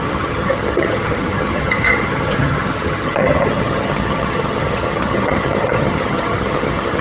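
Thick tomato-and-cream curry gravy simmering in a pan over a steady low hum, with scattered short pops of bubbles bursting at the surface. There are about half a dozen, the loudest about three and a half seconds in.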